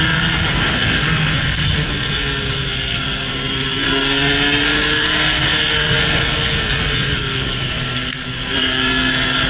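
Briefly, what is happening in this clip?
Honda CBR954RR's inline-four engine heard from on board at track speed, revving up hard through the gears in a series of rising sweeps, with wind rush over the bike.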